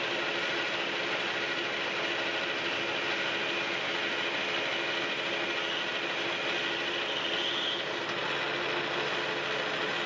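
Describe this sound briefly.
Metal lathe running, an insert turning tool taking a finishing cut along a steel shaft cut from hydraulic cylinder rod.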